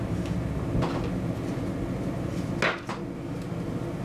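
Oracle card deck being handled on a tabletop: a few light taps and clicks, then one sharper knock a little under three seconds in.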